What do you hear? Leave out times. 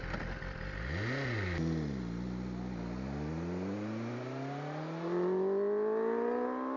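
BMW S1000RR inline-four through a Racefit Growler X titanium slip-on exhaust, accelerating hard in several separate runs, the revs climbing through the gears.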